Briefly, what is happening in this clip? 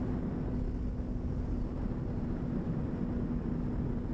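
Suzuki GSR600 naked bike's inline-four engine running at road speed, heard from the rider's position with wind rushing over the microphone.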